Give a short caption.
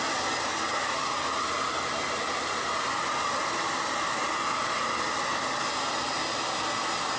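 Handheld hot-air dryer running steadily, blowing over wet acrylic paint to dry it: an even rushing whir with a faint steady hum in it.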